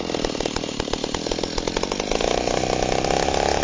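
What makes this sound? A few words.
chainsaw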